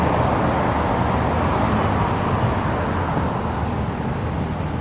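Outdoor ambience of distant road traffic as a steady low rumble, with a few faint, short high tones about three seconds in and near the end.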